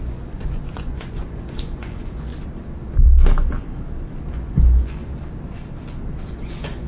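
Trading cards and a clear plastic card holder being handled: faint clicks and rustles, with a dull thump a little under three and a half seconds in and a smaller one about a second and a half later.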